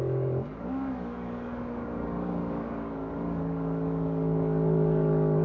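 Motorcycle engine running under way, heard from the rider's seat. Its note drops away briefly under half a second in, then picks up again and pulls steadily, getting louder toward the end.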